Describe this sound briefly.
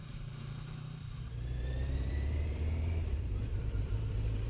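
Motorcycle engine running steadily, heard from the rider's own helmet or handlebar camera, with traffic around.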